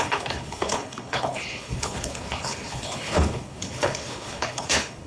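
Irregular light clicks and taps, about a dozen, with one duller, heavier knock about three seconds in.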